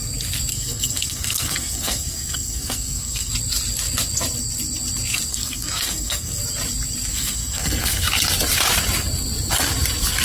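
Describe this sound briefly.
Rustling and crackling of dry leaves and stalks being handled.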